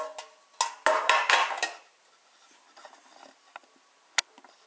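Handling noise of a small metal tin and a plastic-wrapped toy train set: a few knocks, then a burst of metallic clinks and clatter about a second in, followed by light taps and one sharp click near the end.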